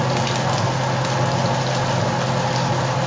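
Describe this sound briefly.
Battered fish pieces frying in a skillet of avocado oil and butter, a steady sizzle with faint scattered crackles; the skillet is running too hot. A steady low hum sits underneath.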